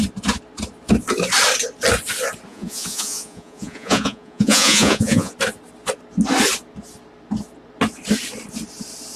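Cardboard box being handled and opened: flaps scraping and rustling in irregular bursts, with a few sharp knocks and a longer, louder scrape about four and a half seconds in.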